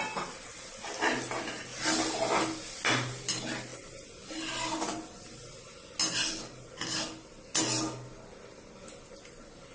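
Metal spatula stirring a thin curry gravy in a metal wok, with irregular clinks and scrapes against the pan and a light sizzle from the pot; more water has just gone into the gravy.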